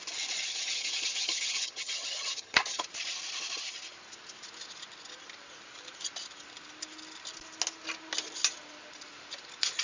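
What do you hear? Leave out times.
Hand work on white foam.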